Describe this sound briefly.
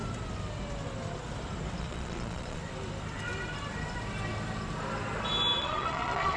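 A convoy of WWII military jeeps driving slowly past, their engines running steadily.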